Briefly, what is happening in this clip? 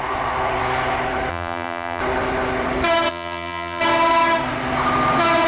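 WDG4 diesel-electric locomotive hauling a passenger train past at speed, its engine running.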